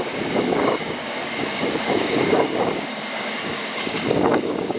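Long freight train of loaded open box wagons running through at speed. Its wheels clatter over the rail joints in clusters about every second or two, with a thin steady high whine above.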